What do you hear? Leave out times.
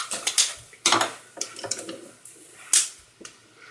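Pens being handled on a wooden desk: a run of sharp clicks and taps.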